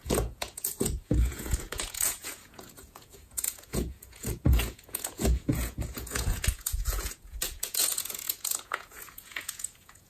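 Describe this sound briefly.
Silver glitter slime being kneaded, squeezed and stretched by hand.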